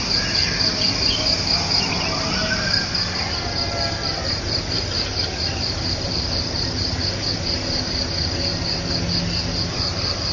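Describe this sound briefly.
Dawn chorus over rice paddies.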